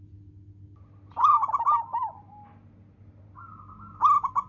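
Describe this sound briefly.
Zebra dove (local perkutut) cooing.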